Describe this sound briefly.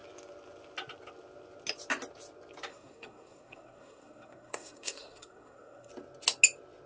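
Metal utensil clinking and scraping against a round metal baklava tray.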